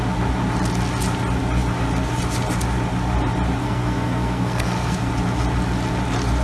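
Steady low electrical hum with a faint high tone held under it, and a few faint soft ticks from gloved hands handling a glass ornament and an ink bottle.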